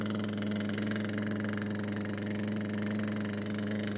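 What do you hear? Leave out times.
A man's lip buzz (lip trill): his lips flutter on a long, continuous out-breath while his voice holds one steady low pitch, without a break.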